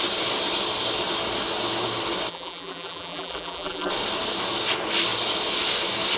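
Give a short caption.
Hot air rework station blowing, heard as a steady hiss of air used to heat and lift a small coil off an iPhone logic board.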